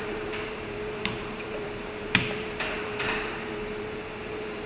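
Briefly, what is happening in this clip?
A few light clicks and taps of the agitator's mechanical seal parts being handled and pushed onto the steel shaft.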